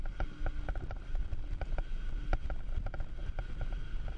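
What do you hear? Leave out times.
Wind buffeting the camera microphone and tyre rumble from a bicycle rolling along an asphalt road, with a steady hum and light rattling ticks throughout.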